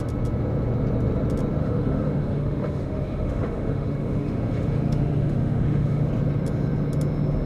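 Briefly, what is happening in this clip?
Steady engine and road noise inside a moving tour coach: an even low drone with a faint steady whine above it.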